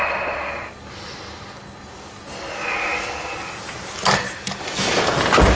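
Two soft breathy hisses as a man lights and smokes a cigarette. Then, from about four seconds in, a sharp click followed by knocks and a low thump as he gets up from a wooden armchair.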